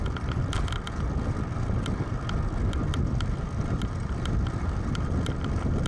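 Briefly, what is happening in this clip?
Road bike ridden along a paved road, heard from a handlebar-mounted camera: steady wind rush on the microphone and tyre rumble, with rapid light ticks.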